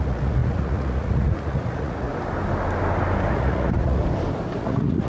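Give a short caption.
Gusts of wind on the microphone over a steady low hum.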